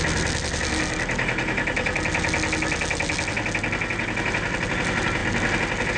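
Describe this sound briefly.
Tractor engine running steadily, its tone shifting a few times.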